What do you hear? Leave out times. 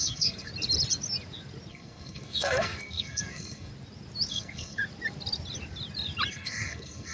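Young grey francolins giving short, scattered chirps and peeps as they forage, faint and irregular.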